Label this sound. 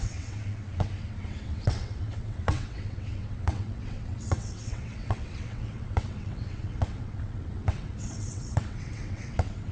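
ball bounce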